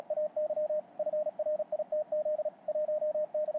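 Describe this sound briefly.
Morse code (CW) signals heard on a ham radio receiver: keyed tones near one pitch, with a few other stations at slightly different pitches and steady hiss.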